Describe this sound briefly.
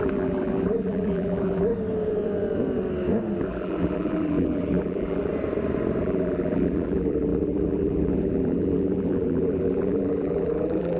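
Sport motorcycle engine running hard under way.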